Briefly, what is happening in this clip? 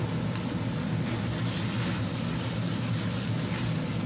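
Adobo sauce with chicken gizzards, tofu and long beans sizzling steadily in a nonstick frying pan as it simmers, stirred with a wooden spatula.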